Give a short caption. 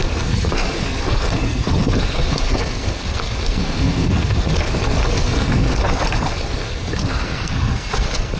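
2018 YT Tues carbon downhill mountain bike descending a dirt and rock trail at speed: continuous tyre rumble on dirt with a constant clatter of chain and suspension knocks over the bumps, and wind on the action camera's microphone.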